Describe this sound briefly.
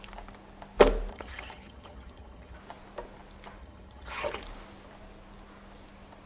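Slime being squished, pressed and stretched by hand.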